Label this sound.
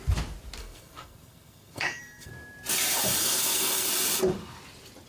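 water tap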